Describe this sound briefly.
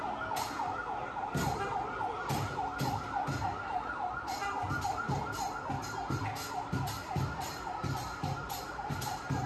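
Emergency-vehicle siren sounding continuously in a fast warble.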